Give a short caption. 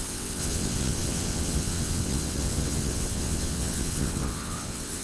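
Briggs & Stratton single-cylinder four-stroke kart engine running hard at around 5,000 rpm, its pitch rising and falling with the throttle through the corners, with wind rushing over the onboard camera microphone.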